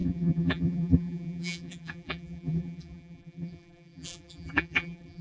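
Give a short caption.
Wooden branch poles knocking and clicking against each other as they are handled and lashed together with nylon rope. The knocks are scattered and irregular.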